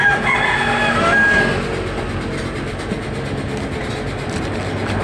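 A rooster crows once, starting just after the beginning and lasting about a second and a half. Near the end, a van passes by and its noise swells, over a steady low hum of traffic.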